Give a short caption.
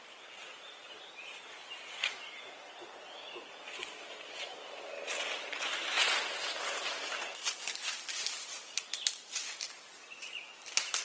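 Irregular crackling and rustling of footsteps through dry leaves, stalks and undergrowth.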